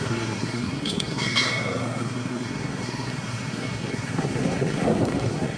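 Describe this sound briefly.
Road traffic.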